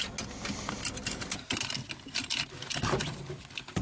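A bunch of car keys jangling and clicking in short, irregular bursts as they are handled.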